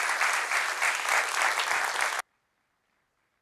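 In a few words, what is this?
applause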